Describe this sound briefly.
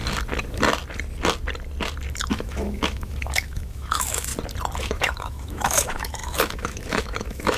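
Close-miked eating of ketchup-dipped French fries: repeated bites, crunching and wet chewing mouth sounds.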